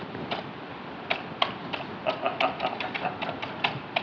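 Typing on the MEGA65 prototype's computer keyboard: a run of about fourteen uneven key clicks, coming quicker in the second half.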